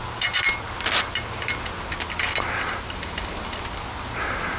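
Light metallic clicks and clinks as an aluminium arrow-shaft element of an Arrow satellite Yagi antenna is passed through the boom and screwed in by hand: a small cluster about half a second in, then one more click about two and a half seconds in.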